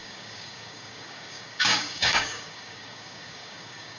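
A match struck against the striking strip of a matchbox: two short scratches about half a second apart.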